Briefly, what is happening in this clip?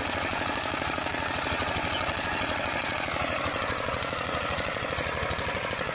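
Kubota walking tractor's single-cylinder diesel engine chugging steadily with a rapid, even beat as it pulls a disc plough through the soil.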